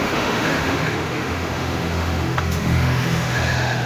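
A motor vehicle's engine running, swelling in level and easing off near the end, with one sharp click about two and a half seconds in.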